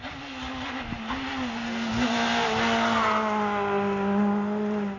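Rally car engine at high revs approaching and passing close at speed, growing louder to a peak around the middle. Its engine note falls slightly near the end.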